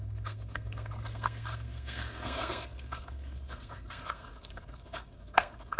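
Border Collie nosing and pushing the plastic pieces of a dog puzzle feeder: small plastic clicks and scrapes, with a short rushing noise about two seconds in and a sharper click near the end. A low steady hum underlies the first half.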